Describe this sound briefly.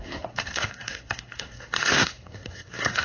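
Plastic packaging being crinkled and handled.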